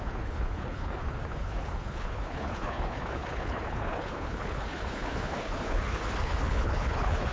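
Gulf surf washing steadily onto the beach, with wind buffeting the microphone as a low rumble that grows stronger over the last few seconds.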